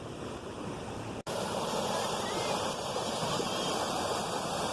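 Shallow river water rushing steadily over rocks and through a small rapid. The sound drops out for an instant about one and a half seconds in and comes back louder.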